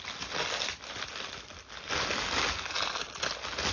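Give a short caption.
Thin paper wrapping rustling and crinkling as it is handled and pulled apart, with sharper crackles now and then.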